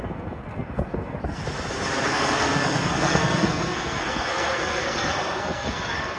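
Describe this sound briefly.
Formation of CH-47 Chinook tandem-rotor helicopters flying overhead, a low rotor and engine rumble.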